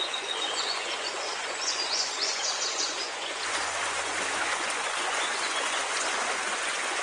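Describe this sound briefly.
Flowing creek water, a steady rush that shifts in loudness a few times, with small birds chirping now and then.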